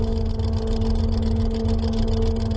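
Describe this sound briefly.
Chevrolet S-10 pickup's engine running at a steady speed with a heavy low rumble as the truck rolls slowly, heard from a camera mounted low on the truck's side.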